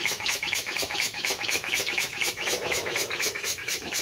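Small hand-pump spray bottle spritzing raw cauliflower florets on a baking sheet: a quick, steady run of short hisses, about five a second.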